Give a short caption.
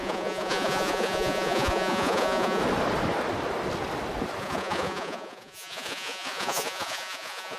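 Sea surf washing against a concrete tetrapod breakwater, mixed with wind gusting on the microphone. The wash swells and eases.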